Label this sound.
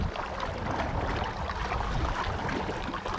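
water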